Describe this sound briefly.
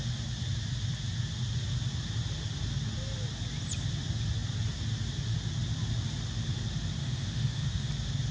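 Steady high insect drone over a low, even rumble.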